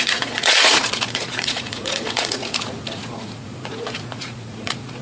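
Foil wrapper of a Force of Will trading-card booster pack crinkling and being torn open. The loudest rip comes about half a second in, followed by lighter, scattered crinkling.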